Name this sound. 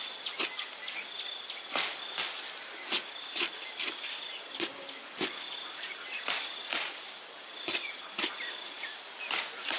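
bamboo pole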